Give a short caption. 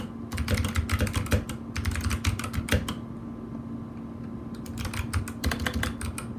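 Fast typing on a Drop CTRL mechanical keyboard fitted with Kailh Box White switches: a dense run of key clicks, broken by three short pauses.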